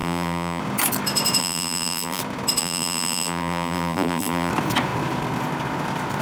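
Sharp clicks of small metal hand tools at a jeweler's bench, and two runs of rapid, high-pitched pulsing beeps, each a bit under a second long, a little after the first click.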